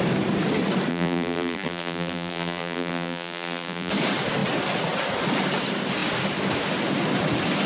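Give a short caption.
Wind buffeting the microphone and sea water rushing and splashing in surges around the boat's stern, over a steady low hum from the boat's engine.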